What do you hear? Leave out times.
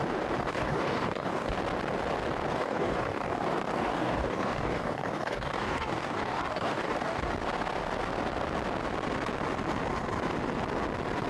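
Go-kart running at speed around a track, heard from the driver's seat: a steady, unbroken engine drone mixed with wind noise on the microphone.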